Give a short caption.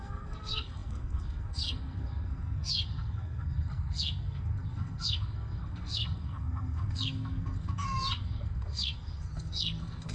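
Backyard hens clucking now and then.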